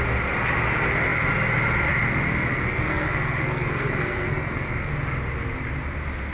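A steady low rumble, with a short rising-and-falling call near the end.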